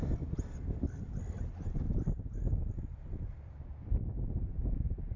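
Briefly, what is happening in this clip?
Gusty wind buffeting and rumble on the microphone as it moves fast over the dirt track. A thin high whine from a radio-controlled 4x4 truck's motor comes and goes several times.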